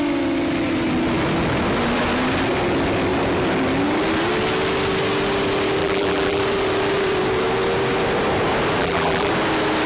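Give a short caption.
FPV quadcopter's four Racerstar BR2507S brushless motors spinning HQ 7x4x3 three-blade props, heard close on the onboard camera.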